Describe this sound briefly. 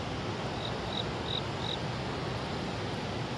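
Steady rushing noise of fast tailwater churning below a dam with its generators running.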